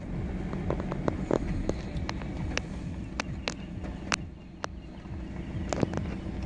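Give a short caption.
Motor vehicle engine running steadily at low speed.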